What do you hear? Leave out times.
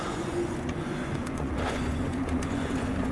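Wind rushing over the microphone and road noise from a bicycle ride along a paved road.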